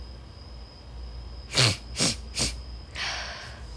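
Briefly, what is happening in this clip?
Mouth and breath sounds from a woman close to a phone microphone.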